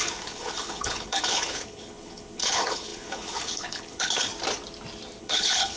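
A wooden spoon stirring mutton pieces, onions, whole tomatoes and water in a metal pressure-cooker pot, scraping against the pot in several short strokes at uneven intervals.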